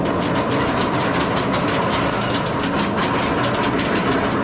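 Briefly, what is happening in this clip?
SheiKra dive coaster's train climbing its chain lift hill: a loud, steady mechanical clatter and rattle of the chain and cars, with a faint steady whine underneath.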